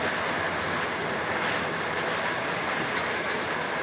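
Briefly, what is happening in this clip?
Freight train of open-top hopper cars rolling past at steady speed: a continuous rumble of steel wheels on rail, with a few faint clicks from the wheels passing over the rail.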